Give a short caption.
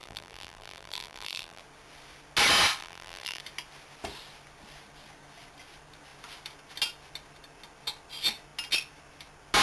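Metal tools and bolts clinking and clanking against a steel workbench and the compressor's metal housing while its motor end cover is being unbolted.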